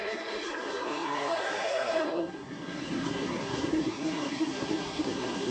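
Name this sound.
freight train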